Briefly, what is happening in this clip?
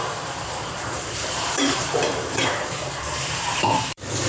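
Water boiling in a stainless steel pot on a gas stove, with three sharp metallic clinks of the pot lid, the last ringing briefly.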